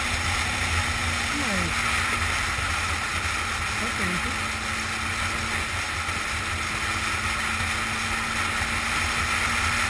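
Riding noise from a motorcycle-mounted camera: steady wind rush on the microphone over the low drone of the bike's engine, with a couple of brief falling tones about one and a half and four seconds in.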